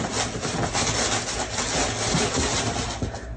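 Tissue paper rustling and crinkling as a sneaker is lifted out of its cardboard shoebox, a string of soft, irregular crackles that dies down shortly before the end.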